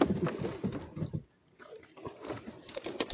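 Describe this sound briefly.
Rustling and irregular knocks as gear and the rod are handled in a wooden boat.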